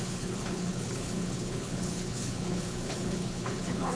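Sugar, sulfuric acid and potassium chlorate reaction burning in a frying pan, hissing steadily like food frying, with a few faint crackles. Under it runs the steady drone of the lab fume hood's fan.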